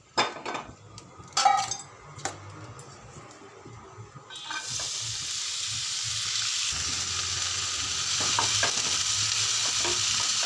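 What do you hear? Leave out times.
Chopped spring onions sizzling in hot oil in a non-stick frying pan, stirred with a wooden spatula that now and then knocks against the pan. A few sharp clicks and knocks come first.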